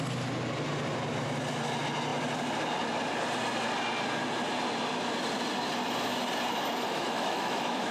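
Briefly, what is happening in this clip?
Class 68 diesel-electric locomotive running through at line speed at the head of an intermodal container freight train.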